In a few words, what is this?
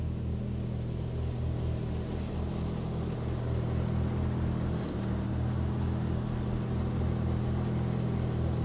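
lawn mower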